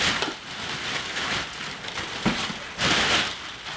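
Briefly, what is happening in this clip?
Clear plastic wrapping being pulled and ripped off a folded golf push cart, crinkling and rustling in louder swells, with a few short knocks.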